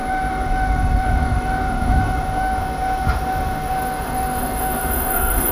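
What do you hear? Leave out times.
JR Hokkaido 731/733 series electric local train at a station: a steady high whine over a low rumble.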